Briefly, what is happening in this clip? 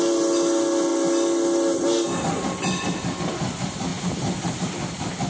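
Steam locomotive's chime whistle.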